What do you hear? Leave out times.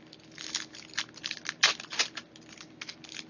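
Plastic trading-card wrapper crinkling and tearing as a box of cards is opened and the pack unwrapped by hand, with scattered sharp clicks and snaps.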